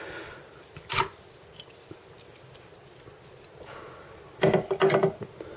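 Small metal tools being handled on a tabletop: one sharp click about a second in, then a quick run of clicks and clatter near the five-second mark.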